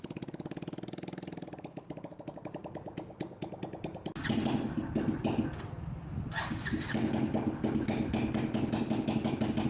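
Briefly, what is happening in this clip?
110cc motorcycle engine of a homemade three-wheeler running with rapid firing pulses.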